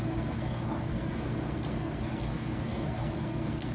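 Steady low background hum, like machinery or ventilation, with a few faint clicks.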